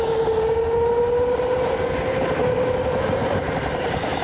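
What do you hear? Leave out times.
Electric go-kart motor whining, rising in pitch as the kart speeds up and dropping back as it slows, again and again, over a steady rumble of wheels on the track.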